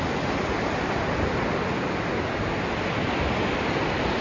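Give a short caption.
Ocean surf breaking and washing up a sandy beach.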